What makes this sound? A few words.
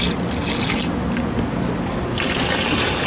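water tap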